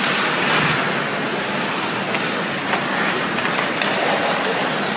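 Ice hockey rink during play: a steady noisy wash of skates on the ice and arena noise, cut by several sharp clacks of sticks and puck. The loudest clacks come about 2.5 and 3.5 seconds in and just before the end.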